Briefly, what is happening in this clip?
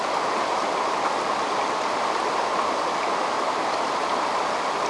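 Shallow, rocky river rushing and burbling over stones and boulders, a steady wash of water noise.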